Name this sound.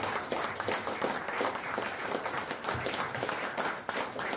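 audience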